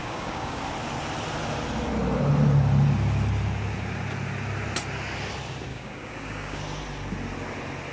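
An engine running steadily, growing louder for a couple of seconds near the middle and then easing back, with a single sharp click about halfway through.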